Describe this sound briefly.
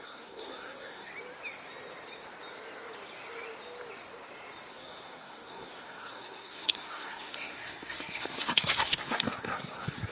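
A dog gallops up close over grass.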